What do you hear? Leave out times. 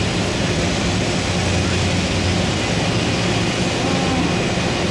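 Steady city background din: an even hiss with a low hum underneath, unchanging throughout, typical of distant traffic.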